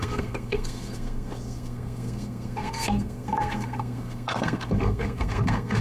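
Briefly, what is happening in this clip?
Light, scattered wooden clicks and taps as compressed-wood joining biscuits are dropped and pressed into slots in a pine hive box.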